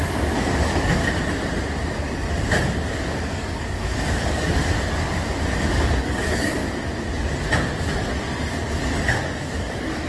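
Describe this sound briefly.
A CN freight locomotive's multi-chime air horn sounds a short blast.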